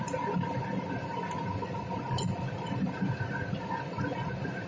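A few light clinks of a metal spoon against a steel pan of fried rice, the clearest about two and a half seconds in, over a steady faint hum.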